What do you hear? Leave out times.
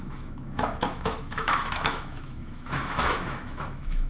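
Trading card packs being torn open by hand: wrappers tearing and crinkling.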